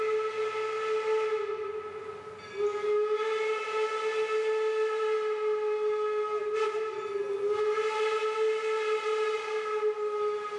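Single-chime steam whistle of Northern Central Railway 4-4-0 No. 17 blowing two long blasts: the first ends about one and a half seconds in, and after a short break the second is held through to the end, with a slight sag in pitch partway.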